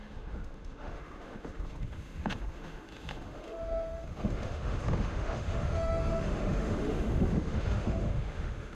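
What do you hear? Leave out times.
Mountain bike riding down a dirt trail: a steady low rumble of wind and tyres on the camera mic, with scattered clicks and rattles from the bike over bumps.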